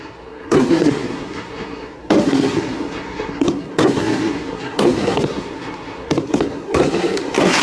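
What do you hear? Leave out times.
Consumer firework battery firing aerial shots in sequence.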